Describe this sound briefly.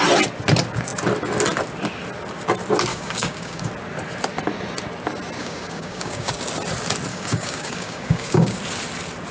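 Plastic shrink wrap crinkling and tearing in scattered crackles as it is peeled off a cardboard trading-card box.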